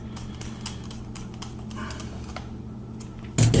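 Small screwdriver driving screws into the plastic case of an electric salt and pepper grinder: many faint, quick ticks and clicks over a steady low hum. A short laugh near the end.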